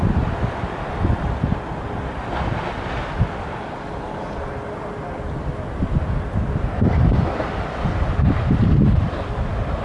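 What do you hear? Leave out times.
Wind buffeting the camera microphone in low, rumbling gusts that come and go in several bouts.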